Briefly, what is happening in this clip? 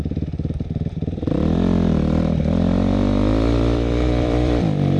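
Dirt bike engine heard close up from the bike as it is ridden, revving up and down over and over, its pitch rising and falling with the throttle.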